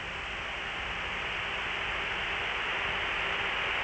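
Steady, even hiss on a jet's cockpit audio recording, the open intercom and radio channel carrying no voice.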